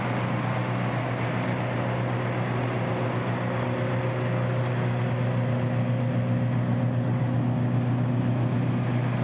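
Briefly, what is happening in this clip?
Massey Ferguson 2640 tractor's diesel engine running steadily under load, driving a Kidd single-chop forage harvester that chops grass and blows it into a silage trailer.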